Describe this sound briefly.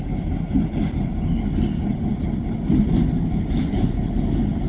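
Y class diesel locomotive hauling a mixed train.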